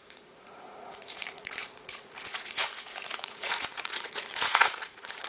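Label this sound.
plastic wrapper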